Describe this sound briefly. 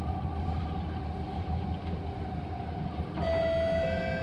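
Inside a Kawasaki-built SMRT C751B metro train running on the track: a loud rumble of wheels on rail, with the electric traction motors' whine slowly falling in pitch as the train slows.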